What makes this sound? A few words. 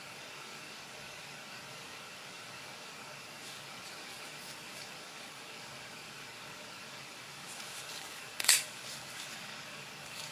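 automatic knife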